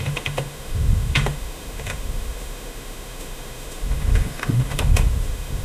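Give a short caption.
Computer keyboard and mouse clicks.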